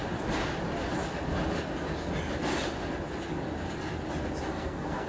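Funicular cable car running on its rails, heard from inside the car: a steady low rumble with irregular clicks and knocks, the strongest about two and a half seconds in.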